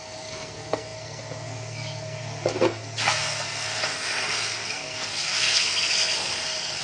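A few metal clanks as a steel motorcycle muffler is handled, then from about three seconds in the steady hiss of a stick arc welder laying a weld on the muffler, over a low steady hum from the welding set.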